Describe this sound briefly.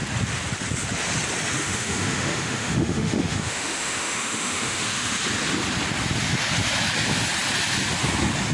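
Rough, storm-driven sea waves surging and breaking against a concrete seawall, with strong monsoon wind buffeting the microphone.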